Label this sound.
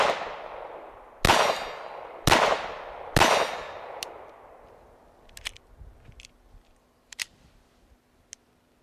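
pistol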